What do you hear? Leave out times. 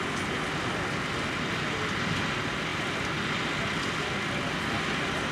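Massey Ferguson tractor's diesel engine running steadily while it pulls a reversible plough through stubble.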